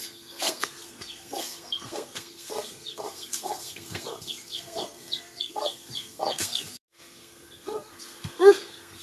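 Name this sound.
chicken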